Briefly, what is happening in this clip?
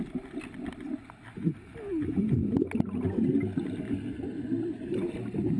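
Muffled water sound picked up by a camera held underwater: irregular low gurgling and swishing of water against the housing, with scattered sharp clicks and crackles.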